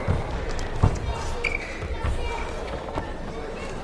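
Sports-hall ambience between badminton rallies: a low thud and then a sharper knock in the first second, a few short shoe squeaks on the court floor, and distant voices from around the hall.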